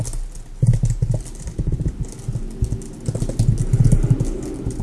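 Typing on a computer keyboard: irregular key clicks, with quick runs of keystrokes about a second in and again about four seconds in.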